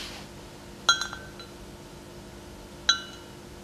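A paintbrush clinking lightly against the rim of a pot three times, short ringing taps about a second in, near three seconds and just before the end, over a faint steady hum.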